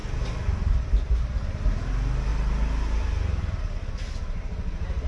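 Steady traffic noise from motorbikes, mostly a low drone with no clear single engine note; the sound cuts out briefly just before the end.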